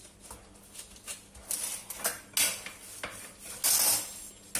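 A few sharp knocks and clatters on a granite countertop, the loudest cluster about four seconds in, as a wooden rolling pin and a piece of dough are handled.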